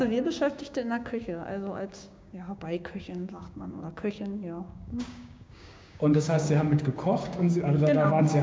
ziemendorf - im pferdeparadies
Produktion: Deutschlandradio Kultur/Norddeutscher Rundfunk 2009
8 August 2009, 21:06